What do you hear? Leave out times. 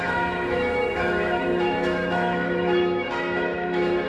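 Church tower bells, a four-bell set tuned C5, B-flat 4, A-flat 4 and F4, swinging and ringing together in a continuous peal, their strikes overlapping over a steady hum of sustained tones.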